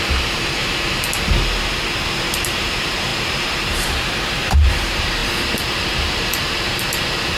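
Scattered faint computer clicks over a quiet room hiss, with one louder click and a low thump about four and a half seconds in.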